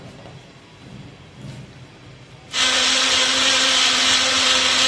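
Small electric mixer grinder switched on a little past halfway in, its motor running at a steady whirring pitch as it grinds fresh coriander, garlic and chillies into a thick chutney without water. Faint handling sounds come before it starts.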